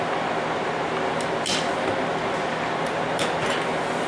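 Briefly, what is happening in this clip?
A few light clicks and taps as small kit parts and a screwdriver are handled during model assembly.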